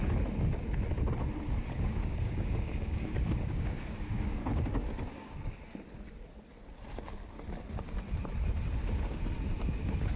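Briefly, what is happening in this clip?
Mountain bike being ridden over a rough trail.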